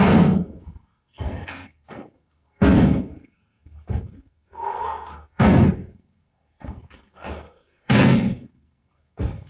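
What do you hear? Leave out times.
Repeated box jumps.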